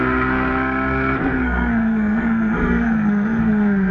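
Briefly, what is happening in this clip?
Ferrari 458 GT2's V8 racing engine heard from inside the cockpit, accelerating hard through the gears.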